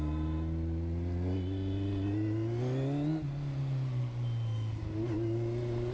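Kawasaki superbike engine accelerating: its pitch climbs steadily for about three and a half seconds, drops suddenly at a gear change, then holds and climbs again near the end.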